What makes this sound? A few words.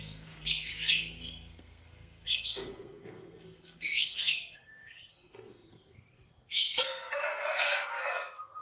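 lovebird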